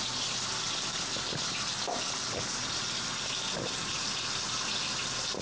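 Gulps of orange juice being swallowed, picked up close on a clip-on chest microphone, about five soft gulps. Under them is a steady sizzling hiss from chicken braising in a pan on the stove.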